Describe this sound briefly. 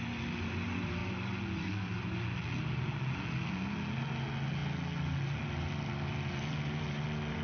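Engines of several demolition-derby compact cars running and revving together, their pitch rising and falling as the cars accelerate and back off.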